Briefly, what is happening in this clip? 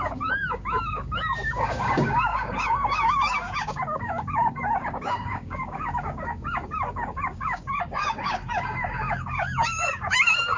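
A litter of young puppies whimpering and squealing, many short, high, rising-and-falling cries overlapping one another without pause.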